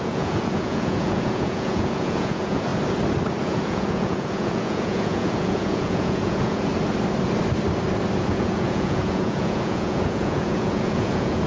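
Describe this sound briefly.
Motorboat engine running at a steady cruising speed, a constant hum under the rush of water along the hull and wind buffeting the microphone.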